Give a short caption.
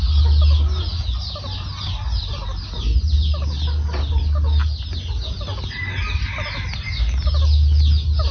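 A clutch of baby green parakeets calling together in a dense, rapid, high chatter.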